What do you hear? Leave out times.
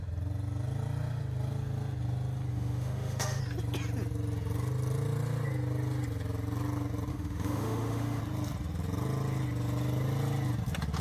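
Polaris RZR 1000 side-by-side's twin-cylinder engine running at low speed and being revved up and down over and over as it crawls over rocks, with a couple of sharp knocks.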